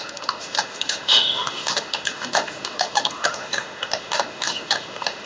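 Shod horses' hooves clopping on a paved street at a walk: irregular sharp clicks, several a second.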